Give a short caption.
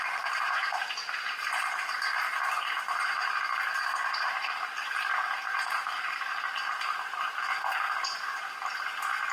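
Brewed coffee running in a thin stream from a Hario V60 pour-over dripper into a glass coffee server: a steady fine trickle and patter of liquid.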